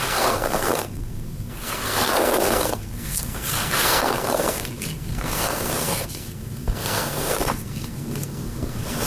Therapia Rd., London, UK - Brushing Hair with Window Open
Recorded with a pair of DPA 4060s and a Marantz PMD661